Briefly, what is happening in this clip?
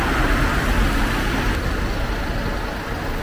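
Steady road and traffic noise while driving through city streets, with other vehicles passing.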